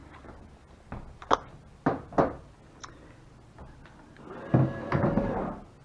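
Tools being handled in a sailboat's cockpit: a few sharp knocks and clicks, then a louder thud with a short ring near the end as a cordless drill is set down.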